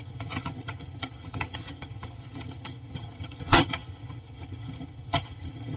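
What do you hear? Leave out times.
Plastic retaining clips of a Dynabook Satellite Pro C50-H-11B laptop's bottom case snapping loose as the case is prised off by hand.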